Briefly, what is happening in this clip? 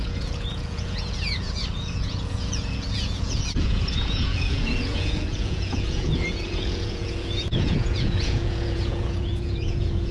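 A flock of birds calling over the water, many short high chirps overlapping, over a steady low rumble.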